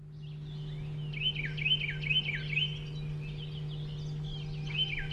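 A songbird singing: a phrase of four quick slurred notes, each dropping at the end, about two a second, begun again about four and a half seconds in, over a steady low hum.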